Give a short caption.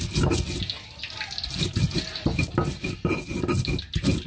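Stone pestle knocking and grinding on a stone mortar (ulekan and cobek), crushing chillies and garlic for raw sambal, in quick irregular knocks and wet scrapes.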